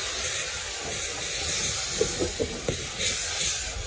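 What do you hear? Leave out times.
Food sizzling steadily in a hot steel wok over a wood fire.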